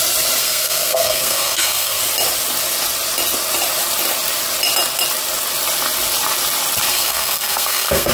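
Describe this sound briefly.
Onions frying in a pot of hot oil, sizzling steadily.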